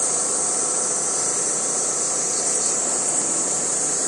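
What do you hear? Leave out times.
Steady, high-pitched chorus of insects, one continuous shrill drone that holds unbroken throughout.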